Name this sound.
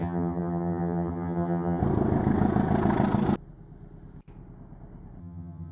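diesel locomotive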